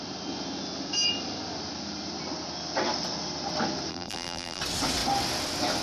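Heavy machine's engine running steadily, with a short beep about a second in and a series of sharp knocks in the second half.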